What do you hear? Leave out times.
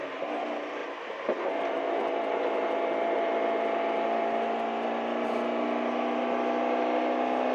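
Fiat 127 Group 2's 903 cc four-cylinder engine heard from inside the cabin.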